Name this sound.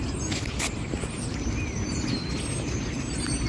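birds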